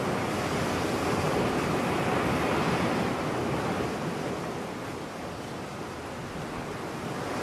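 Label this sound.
sea waves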